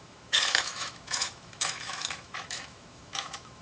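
Loose LEGO plastic pieces clattering and clicking on a tabletop as hands sort through them and pick one up: about five short rattling bursts, the loudest about half a second in.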